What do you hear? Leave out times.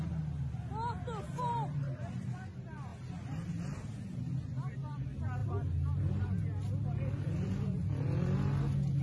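Banger racing car engines running and revving.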